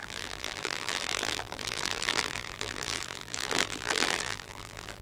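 Clear plastic bag crinkling and rustling as a pistol wrapped in it is handled and worked out of it, in uneven crackly bursts that fade out near the end.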